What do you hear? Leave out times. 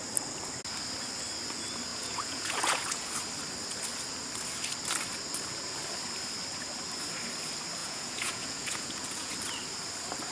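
Insects droning steadily at a high pitch over the low, even rush of a river.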